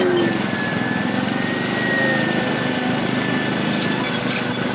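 Distant electric motor and propeller of a Parkzone T-28 Trojan RC plane in flight, a steady thin whine that wavers slightly in pitch. A few short, high chirps and clicks come near the end.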